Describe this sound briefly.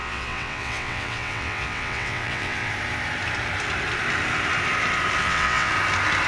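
Model double-stack container train running on layout track: a steady rolling rumble with fine clicking of the wheels over the rail joints.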